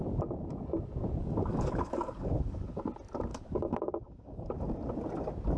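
Wind buffeting the microphone and choppy water slapping against a bass boat's hull, with scattered knocks on the boat.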